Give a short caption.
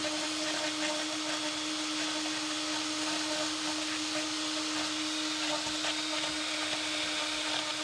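Countertop jar blender blending strawberries and blueberries with milk into a shake.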